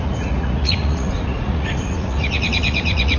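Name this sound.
songbird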